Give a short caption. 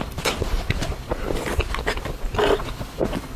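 Close-miked eating sounds: a person biting and chewing a soft pastry, with many short, irregular wet mouth clicks and smacks.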